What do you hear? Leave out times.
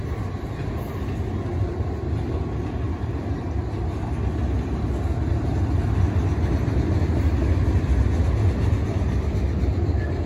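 Train rolling past: a steady, loud rumble of railcars.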